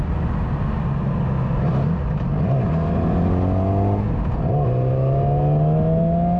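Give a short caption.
Motorcycle engine running under way over a steady rushing noise.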